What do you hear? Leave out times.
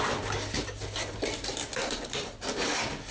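Cardboard Funko Pop boxes being handled and moved about, giving an irregular run of light taps, scrapes and rustles.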